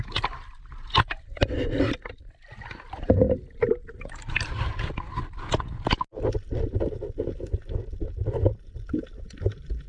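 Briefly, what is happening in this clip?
Muffled water sounds: low gurgling and sloshing with scattered knocks and scrapes.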